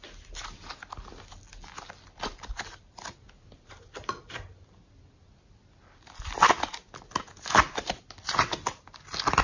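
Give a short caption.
Hands stretching, folding and squeezing thick clay-mixed slime, the surface tearing with sticky crackles and pops. The crackling comes in two busy spells, with sparser, quieter crackles between them.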